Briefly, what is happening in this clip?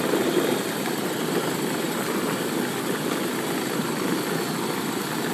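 Battery-powered ride-on toy Ford pickup driving along pavement: a steady, loud rumble of its hard plastic wheels on the asphalt with its electric drive running.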